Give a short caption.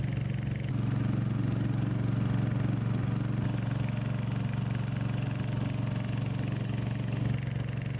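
A small longboat's motor running steadily under way, with the hull moving through the water.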